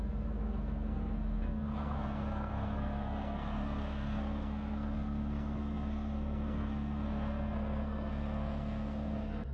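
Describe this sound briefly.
Crane truck's diesel engine running steadily, heard from inside the operator's cab, its sound shifting a few times as the engine works.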